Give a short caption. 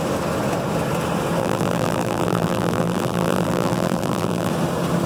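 Astec ProSizer 3600 portable plant crushing recycled asphalt pavement. Its horizontal-shaft impact crusher, vibrating feeder, high-frequency screen and conveyors run together as a steady, unbroken mechanical din.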